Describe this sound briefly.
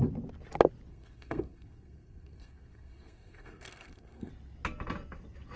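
Cookware being handled at a portable camp stove.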